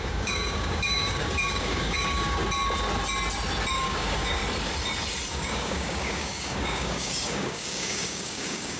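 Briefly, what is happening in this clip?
CSX freight train passing close by.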